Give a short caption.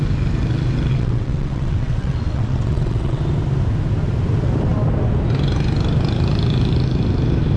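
Steady low rumble of a vehicle driving through city street traffic, with the noise of surrounding motorbikes and cars.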